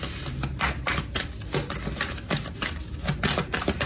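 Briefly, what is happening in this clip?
A deck of tarot cards being shuffled by hand: a run of irregular clicks as the cards strike and slide against each other.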